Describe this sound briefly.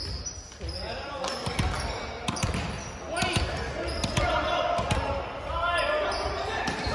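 Volleyball players calling out and talking, with repeated ball thumps on a hardwood floor, all echoing in a large gymnasium.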